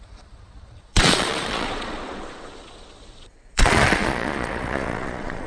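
Zeus .72-calibre (12 gauge) big-bore air shotgun firing a shot load at a row of soda cans: a sharp report about a second in, then the same shot heard again from beside the targets about three and a half seconds in as the cans burst. Each report trails off over two to three seconds.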